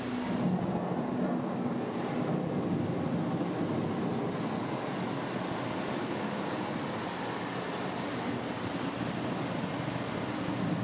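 Steady rushing background noise in a public aquarium hall, even and unbroken, with no distinct events.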